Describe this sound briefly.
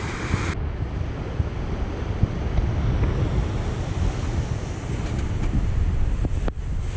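Ocean surf breaking and washing over a rocky shoreline, a steady rushing hiss, with strong wind buffeting the microphone.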